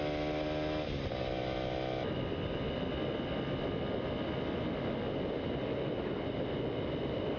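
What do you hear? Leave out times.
Kawasaki KLX250SF's single-cylinder four-stroke engine through a Muzzy exhaust, riding at speed with heavy wind on the microphone.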